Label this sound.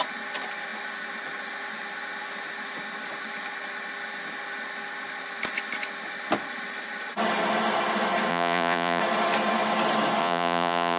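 belt sander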